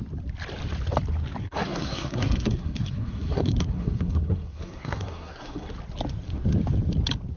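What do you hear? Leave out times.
Wind buffeting the microphone and sea water slapping against a jetski's hull.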